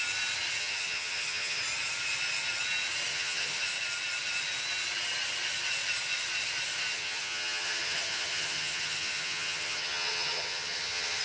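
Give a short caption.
Handheld electric angle grinder grinding the weld seams of a motorcycle exhaust smooth.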